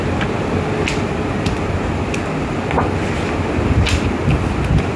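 Printed note booklets and glossy leaflets being handled: pages turned and papers shifted, with a few sharp clicks and taps, the loudest about a second in, about three seconds in and about four seconds in, over a steady background hiss.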